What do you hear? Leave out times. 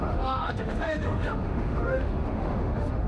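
Wind rushing over the helmet or hand camera's microphone during a tandem parachute descent under canopy: a loud, steady rush with no breaks.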